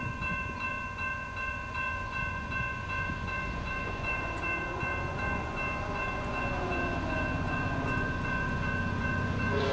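Horn of an approaching Norfolk Southern train: one long steady chord held for about ten seconds, changing to a lower, fuller chord near the end. Under it the low rumble of the train grows slowly louder as it nears.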